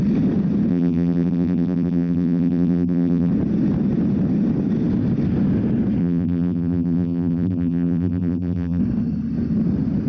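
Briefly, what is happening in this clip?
Triumph Tiger 800 XC motorcycle's three-cylinder engine running steadily under way, with road and wind noise.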